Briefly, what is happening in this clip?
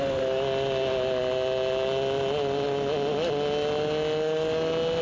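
Racing kart engine heard from on board at full race pace: the pitch climbs steadily along each straight and drops sharply as the driver lifts for corners, several times.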